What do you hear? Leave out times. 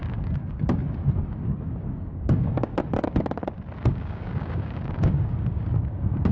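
Fireworks display.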